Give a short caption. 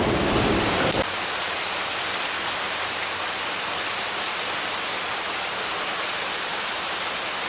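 Steady rain falling.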